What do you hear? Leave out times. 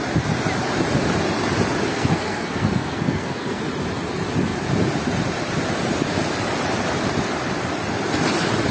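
Storm surf.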